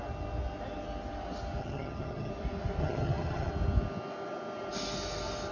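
Sydney Trains Tangara double-deck electric train rolling to a stop at a platform: a low rumble over a steady hum that fades out about three and a half seconds in, then a short hiss of air about four and a half seconds in, with the hum carrying on.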